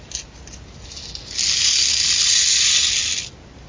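Tungsten super shot (TSS) pellets poured into a plastic .410 shotshell hull onto the wad. They make a steady hissing trickle for about two seconds, starting about one and a half seconds in.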